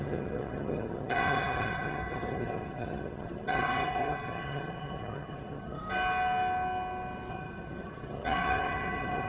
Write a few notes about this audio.
Lyon, Cathédrale Saint-Jean, an old minidisc recording from 1999.